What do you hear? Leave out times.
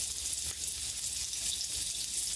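Fried rice sizzling in a nonstick frying pan as a wooden spatula stirs it, with scattered clicks and scrapes of the spatula against the pan.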